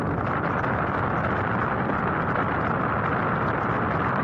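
Steady, muffled rushing noise like wind buffeting a small camera's microphone, with no clear motor whine.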